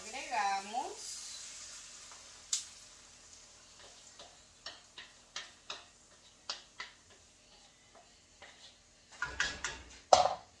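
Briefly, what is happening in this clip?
Wooden spoon scraping and tapping against a frying pan as beaten egg is stirred into frying potatoes, with a faint sizzle.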